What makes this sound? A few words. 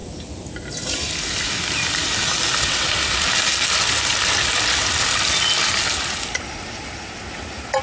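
frying pan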